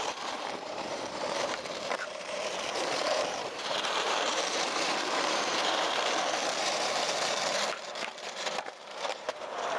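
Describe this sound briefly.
Skateboard wheels rolling over rough asphalt and concrete, a loud steady rolling noise with sharp clacks of the board's tail popping and landing.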